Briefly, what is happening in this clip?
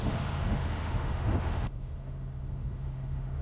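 Engine of a city transit bus running close by, a steady low hum.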